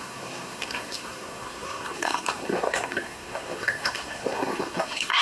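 Several people drinking from glasses: faint scattered sips, swallows and liquid sounds, then a louder breathy rush near the end.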